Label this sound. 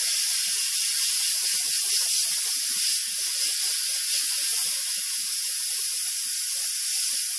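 sandblaster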